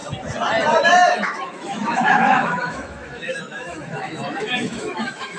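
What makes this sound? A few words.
chatter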